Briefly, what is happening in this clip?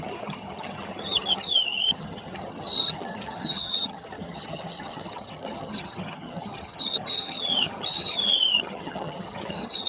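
Golden-bellied gerygone (remetuk laut) singing.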